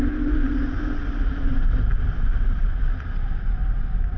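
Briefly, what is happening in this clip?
Linked inflatable snow tubes sliding fast down a groomed snow run: a steady rumbling hiss of the tubes on the snow, with wind buffeting the microphone.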